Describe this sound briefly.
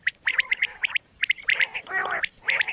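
Common quail calling: clusters of short, sharp, high-pitched notes repeated over and over with brief gaps between them.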